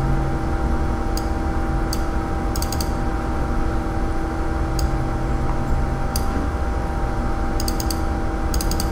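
Computer mouse clicking as folders in a software dialog are expanded and items picked: single clicks and quick double and triple clicks every second or so, over a steady low hum.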